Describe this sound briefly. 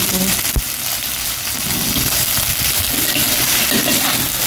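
Stir-frying: a spatula clicks and scrapes rhythmically against the pan.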